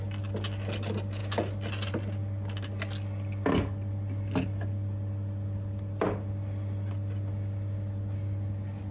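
Handling and screwdriver work on a small plastic magnetic limit-switch sensor on a roof rail: a few sharp clicks and knocks, the loudest about three and a half seconds in and another about five and a half seconds in, over a steady low hum.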